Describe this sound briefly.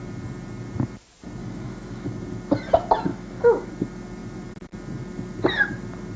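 A few short, sharp vocal sounds.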